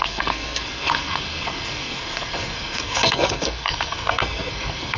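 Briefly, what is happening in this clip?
Guinea pigs eating chopped vegetables from a bowl: irregular crisp crunching clicks that come in clusters with short pauses.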